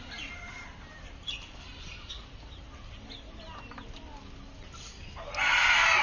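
Village chickens calling faintly in the background, with a loud harsh chicken call lasting under a second about five and a half seconds in.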